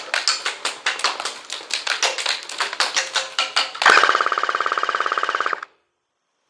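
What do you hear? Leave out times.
Airsoft electric guns firing on full auto: a fast, uneven run of shots.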